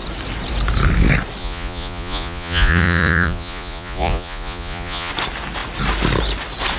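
A jackal mouthing and nosing at an ostrich egg, trying to get it open: a few short bursts of snuffling and scraping at the shell, with faint bird chirps.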